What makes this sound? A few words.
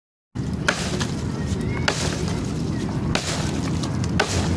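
axe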